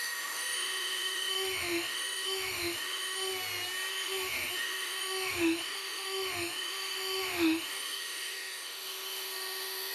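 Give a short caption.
Dremel rotary tool running at high speed as it carves wood.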